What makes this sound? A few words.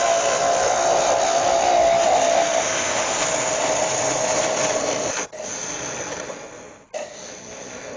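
wood lathe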